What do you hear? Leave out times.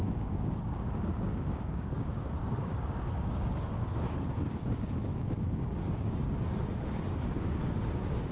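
Steady low rumble of wind and tyre noise from a car driving at freeway speed, picked up by a camera mounted outside on the hood, with wind on the microphone.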